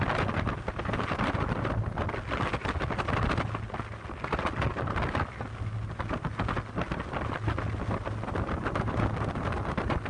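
Wind gusting across the microphone on the open deck of a Staten Island Ferry under way, over rushing water and a steady low hum from the ferry's engines.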